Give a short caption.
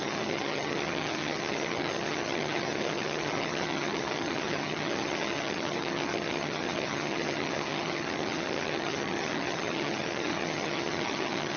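Heavy rain pouring steadily, a continuous even hiss.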